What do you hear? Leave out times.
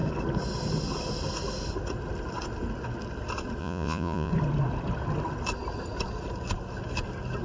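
Underwater diver breathing through a diving helmet.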